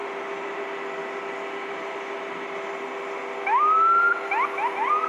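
Freight train's steady rolling noise as the last autorack cars pass. Near the end an emergency vehicle siren cuts in: one rising wail, a run of quick rising chirps, then a second wail that climbs and holds.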